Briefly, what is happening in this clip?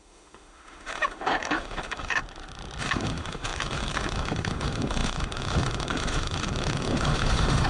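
Bicycle ridden over a rough, rutted dirt track and through tall dry grass: a dense, uneven rattle with many sharp knocks as it bumps along.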